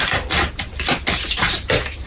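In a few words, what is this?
playing cards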